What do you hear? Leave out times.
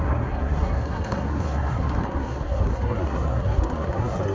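Wind rumbling across a chest-mounted GoPro's microphone with bicycle tyre and frame noise while riding along a paved trail.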